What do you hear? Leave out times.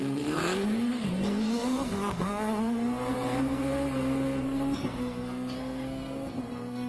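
Citroën Xsara rally car accelerating hard past the roadside.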